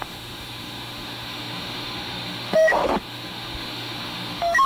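Police dispatch radio recording between transmissions: the steady hum and hiss of the open channel, broken about three seconds in and again near the end by short loud radio bursts with brief beep tones.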